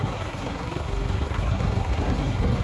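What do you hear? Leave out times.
Engine of a John Deere backhoe loader running, its level rising and falling as the operator works the loader and moves the machine, with a few sharper peaks along the way.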